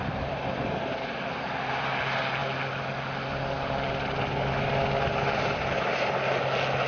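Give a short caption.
RAF Westland Sea King helicopter flying past.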